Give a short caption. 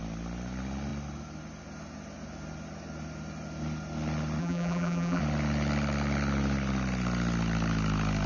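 Mahindra Arjun 555 DI tractor's four-cylinder diesel engine running at full throttle in low third gear while hauling a loaded trolley uphill, labouring under the load.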